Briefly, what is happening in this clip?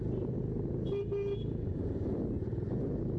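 Motorcycle engine running at riding speed under heavy wind rush on the bike-mounted microphone.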